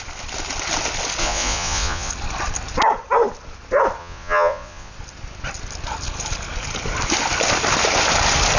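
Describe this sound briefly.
Dog barking in short calls: four quick barks.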